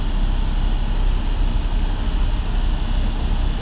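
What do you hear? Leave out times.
Steady low rumble of a double-decker bus's diesel engine idling, heard from inside the cabin while the bus stands still in traffic.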